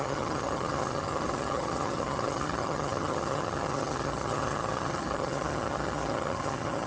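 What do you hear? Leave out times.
16 mm film projector running, a steady mechanical hum from its motor and film mechanism.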